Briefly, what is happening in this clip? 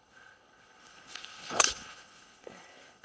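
Golf fairway wood striking a ball off the turf.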